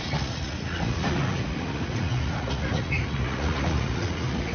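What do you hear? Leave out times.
Container wagons of a freight train rolling past close by.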